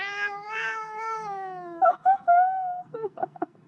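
Domestic cat meowing: one long drawn-out meow that slowly falls in pitch, then a shorter, higher meow and a few brief chirps near the end.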